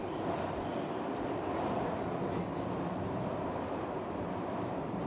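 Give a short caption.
Running noise inside a 1983 Budd rapid-transit car of Miami Metrorail moving along the track: a steady rumble of wheels on rail.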